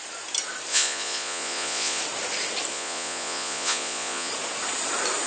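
Chopped pickled chillies being dropped by hand onto porcelain plates: a few faint light clicks and taps, several in the first second and a half and one more near four seconds, over a faint steady hiss.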